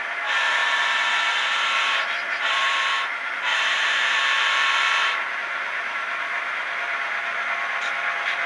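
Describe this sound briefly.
Sound-equipped model diesel locomotive pulling an empty coal train.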